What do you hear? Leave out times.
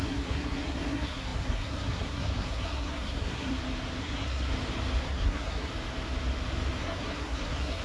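Scania K230UB Omnilink bus running, heard from inside the rear of the saloon.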